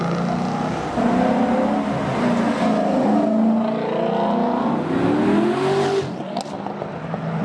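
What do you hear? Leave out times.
V8 engines of Chevrolet Corvettes and a Ford Mustang GT accelerating hard, their loud exhausts climbing in pitch again and again as they pull through the gears. There are two long runs of acceleration with short lulls between them.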